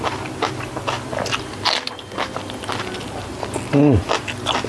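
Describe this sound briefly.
Close-miked mouth sounds of eating rice with sambal and boiled pak choy by hand.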